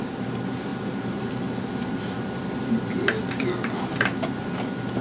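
A dog moaning low while its belly is rubbed, which sets off the scratch reflex, with a few light clicks partway through.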